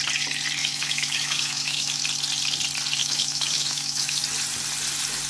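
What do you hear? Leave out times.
Spice paste sizzling as it hits hot oil in a wok, sautéed and stirred with a metal spatula that scrapes across the pan.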